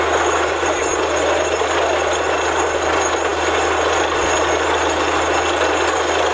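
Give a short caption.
Borewell drilling rig running steadily: a continuous, loud, even machine noise that does not change.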